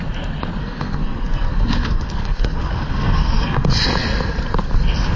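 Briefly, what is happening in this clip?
Wind buffeting the microphone over choppy sea, with water slapping against an inflatable boat and scattered clicks and knocks as a speargun and its line are handled.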